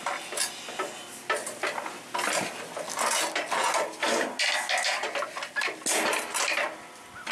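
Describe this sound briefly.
Metal boat-hoist frame parts clanking and knocking together as a beam is fitted to a post joint.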